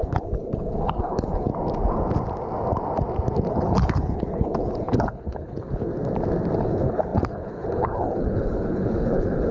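Waterfall water pouring straight onto a GoPro camera: a loud, dense churning rush of water with many sharp taps of drops and spray striking the camera.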